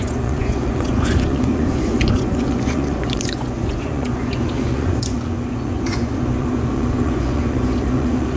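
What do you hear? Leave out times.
Fork and spoon clicking and scraping on a ceramic plate, with chewing close by, over a steady low hum.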